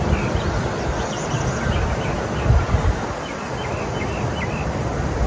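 Small birds chirping in a yard: quick runs of short, high chirps, one run at the start and another a few seconds later. Under them is a steady high insect hum and a low, uneven rumble.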